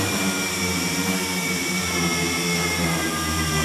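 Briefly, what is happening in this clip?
An electric motor running with a steady whine.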